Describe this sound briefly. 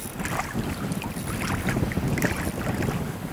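Wind buffeting the microphone in a steady low rumble.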